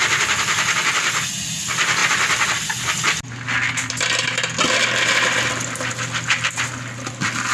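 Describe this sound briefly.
Tap water running while hands swish and rub mung beans in a plastic basin to rinse them. A quieter stretch follows with scattered clicks and one sharp knock.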